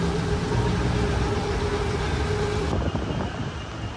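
City traffic noise: a steady rumble of vehicles with a sustained hum. About two and a half seconds in it cuts abruptly to a quieter outdoor ambience.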